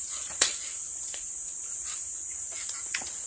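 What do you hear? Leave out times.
Steady high-pitched chorus of forest insects.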